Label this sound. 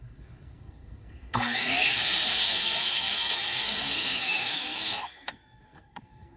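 miter saw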